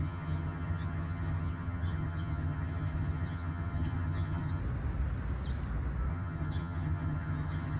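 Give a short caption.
Morning woodland ambience.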